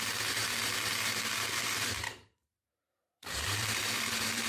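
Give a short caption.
Kenwood electric grinder with a small glass grinding jar, its motor running at full speed as it grinds granulated sugar into powder.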